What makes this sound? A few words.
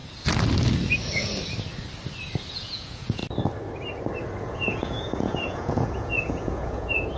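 pine grosbeak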